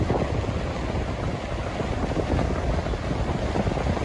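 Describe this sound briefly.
Heavy storm surf breaking over rocks and pouring back off them, with strong wind buffeting the microphone and a loud, steady rush.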